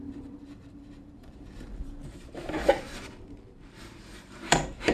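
Hands working a wooden rigid-heddle loom: a soft rustle of yarn about two and a half seconds in, then three sharp wooden knocks near the end as the heddle is handled.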